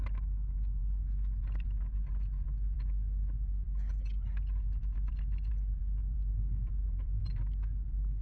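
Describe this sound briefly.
Pipe wrenches working black steel gas pipe fittings.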